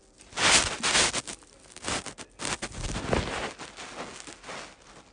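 Rustling, scraping handling noise on a phone's microphone, in irregular loud bursts for about five seconds that die away near the end.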